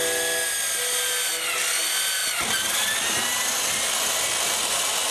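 Cordless drill boring a rivet hole through sheet steel, running steadily with a high metallic whine that dips and rises in pitch a few times.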